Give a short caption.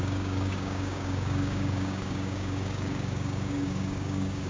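Petrol walk-behind rotary lawn mower running steadily as it cuts grass, a close, loud engine hum.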